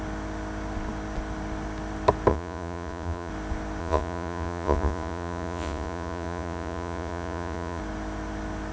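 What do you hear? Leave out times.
Steady background hum and hiss with several constant tones.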